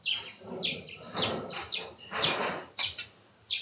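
Small birds chirping in the background: a run of short, falling, high-pitched chirps.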